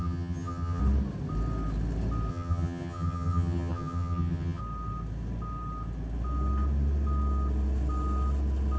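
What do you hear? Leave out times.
Doosan DX140W wheeled excavator's backup alarm beeping in a steady, evenly spaced series while it moves, over its diesel engine running.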